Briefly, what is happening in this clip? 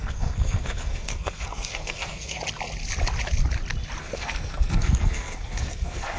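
Bare feet wading through shallow water in a flooded rice paddy: irregular splashing and sloshing with each step, over a low rumble of wind on the microphone.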